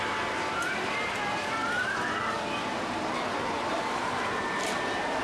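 Busy indoor hall background: a steady rushing noise with faint, faraway voices and chatter mixed in.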